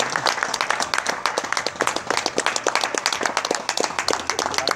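Applause: a group of people clapping, the individual claps distinct and irregular, dying away just before the end.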